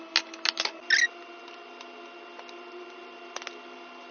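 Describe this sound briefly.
Kitchen knife cutting fruit on a plastic chopping board: scattered taps and several short runs of quick knocks as the blade hits the board, over a steady background hum.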